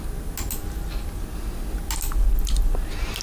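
A handful of faint, sharp clicks scattered over a low steady hum.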